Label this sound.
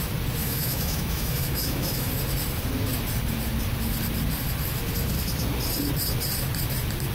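pencil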